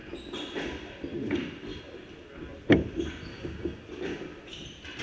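Squash rally: the ball struck by rackets and cracking off the court walls, with the players' footsteps and shoes squeaking on the wooden floor in an echoing court. The loudest is one sharp hit about two and a half seconds in.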